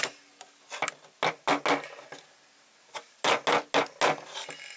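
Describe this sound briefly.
Heavy-duty all-metal Swingline stapler being pressed down and worked open by hand: a string of sharp metal clacks in two quick clusters.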